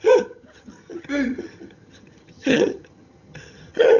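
People chuckling and laughing in four short, separate bursts about a second apart.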